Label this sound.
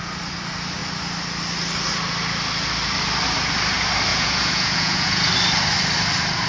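traffic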